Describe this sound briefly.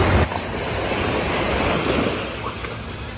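Small waves washing up and draining back on a sandy beach, rising and easing, with some wind on the microphone.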